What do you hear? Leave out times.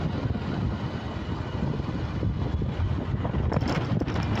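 Steady rush of wind on the microphone of a moving motorcycle, over the bike's low running noise.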